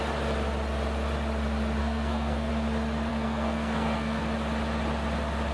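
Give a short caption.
Caterpillar C7 inline-six diesel of a Sandvik DX780R crawler drill rig idling steadily, a deep even hum.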